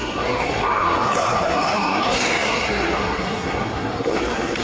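Badminton play in a large sports hall: sharp racket hits on a shuttlecock and short squeaks of shoes on the court floor, over background voices.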